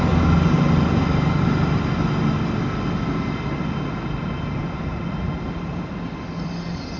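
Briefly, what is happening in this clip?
LNER Class 801 Azuma electric train running past.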